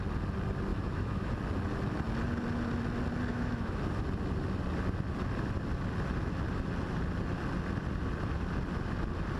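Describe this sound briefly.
RC plane's motor and propeller heard from a camera mounted on the plane, running steadily in flight under heavy wind rush on the microphone.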